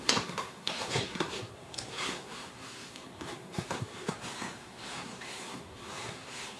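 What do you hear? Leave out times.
Cats pawing, clawing and rubbing at a corrugated cardboard scratching pad.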